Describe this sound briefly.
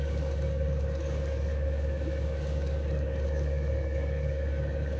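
Boat engine running steadily: a deep, even rumble with a constant hum above it.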